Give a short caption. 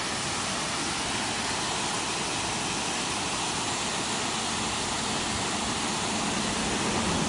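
Waterfall: a steady rush of water pouring down a tiered cascade.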